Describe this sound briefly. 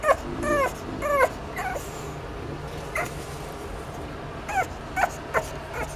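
Boston terrier puppy whimpering and yipping: a run of short high cries that fall in pitch, in two spells, the last a longer held cry that cuts off suddenly.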